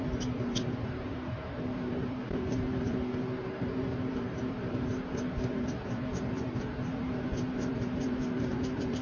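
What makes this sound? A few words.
airbrush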